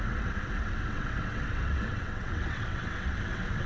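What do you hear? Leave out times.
Riding a motorcycle: a steady low rumble of wind buffeting the bike-mounted action camera's microphone.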